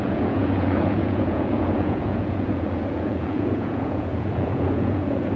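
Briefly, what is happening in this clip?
Four military helicopters flying over.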